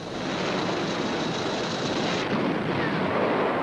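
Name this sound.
tank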